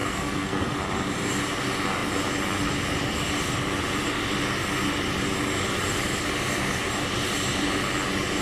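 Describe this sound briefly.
AgustaWestland AW139 helicopter running on the ground with its rotors turning. Its turbines and rotors make a steady noise with a thin high whine, holding at one level throughout, before lift-off.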